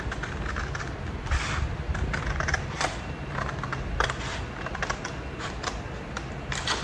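Scissors snipping through a sheet of colored paper in short successive cuts: an irregular series of crisp clicks.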